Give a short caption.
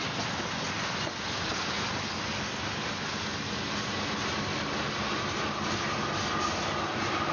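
Long freight train rolling past.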